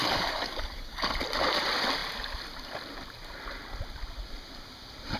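Water splashing as a Flat-coated Retriever wades quickly out through the shallows of a lake, loudest in the first two seconds, then fading to soft lapping as the dog starts to swim.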